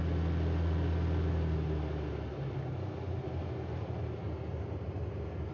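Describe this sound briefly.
Can-Am Defender side-by-side engine and drivetrain running with a steady low drone while driving, heard from inside the cab.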